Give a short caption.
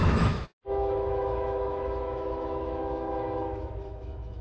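Amtrak passenger train sounding its air horn, a chord of several notes, in about ten blasts of varying length as it approaches.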